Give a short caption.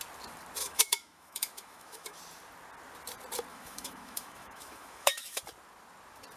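Camping kit being handled and packed by hand: scattered sharp clicks and clinks of gear being picked up and set down, a few with a short metallic ring, over a steady background hiss.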